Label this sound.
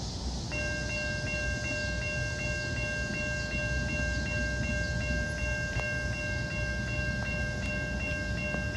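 crossing bell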